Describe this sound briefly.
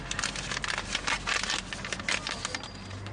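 Irregular crinkling and crackling of something being crumpled or handled.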